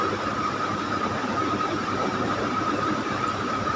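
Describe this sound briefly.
Steady background noise with a constant high-pitched whine running through it, unchanging throughout.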